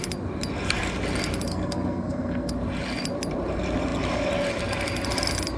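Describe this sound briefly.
Spinning reel being cranked, its gears giving a fast run of ticking clicks in three spells with short pauses between them, over a low steady hum.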